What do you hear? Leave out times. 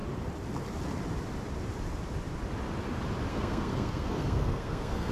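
Sea waves breaking and washing over rocks close below, surging up a few times, with wind buffeting the microphone throughout.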